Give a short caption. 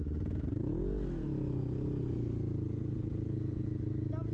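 Quad bike engine running continuously as it is ridden, its pitch rising and falling with the throttle, with a few short, higher-pitched wavering sounds at several moments.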